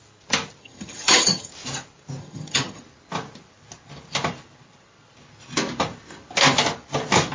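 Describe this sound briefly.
Irregular clicks, knocks and rustles of cables and plastic connectors being handled inside an open desktop PC case.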